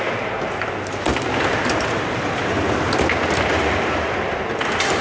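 Table football being played: the ball is struck by the players on the rods, giving two sharp clacks about a second and three seconds in and a few lighter taps.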